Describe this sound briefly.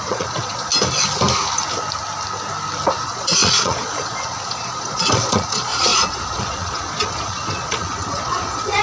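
Chicken curry with potatoes sizzling steadily in a frying pan.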